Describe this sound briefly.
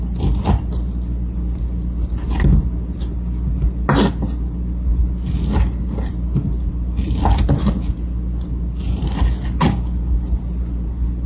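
Kitchen knife cutting a block of ham into cubes on a wooden cutting board.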